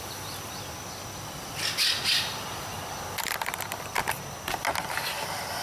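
Footsteps and rustling through weeds and grass: a soft brush of leaves about two seconds in, then an irregular scatter of sharp crunches and snaps in the second half, over a steady faint high hiss.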